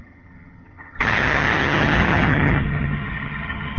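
A sudden loud explosion about a second in, followed by a long rumble that slowly dies away.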